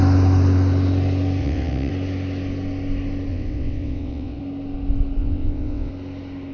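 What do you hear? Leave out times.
A motor passing by.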